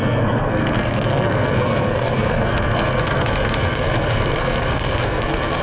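Distant Antares rocket launch failure: a loud, steady deep rumble from the rocket and its explosion at the pad, with crackling coming in about a second in.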